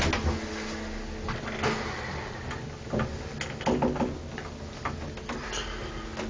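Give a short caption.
An old elevator working: a series of clunks and knocks.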